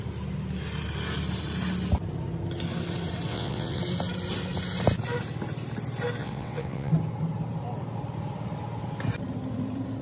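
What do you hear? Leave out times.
Stick arc welding on a truck rear axle housing.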